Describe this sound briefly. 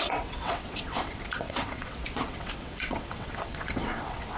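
Close-miked eating of frozen fruit ice from a plastic tube: scattered sharp crunches and cracks as the ice is bitten and chewed, with a few longer noisy stretches in between.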